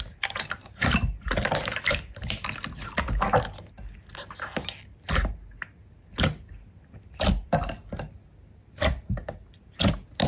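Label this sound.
slime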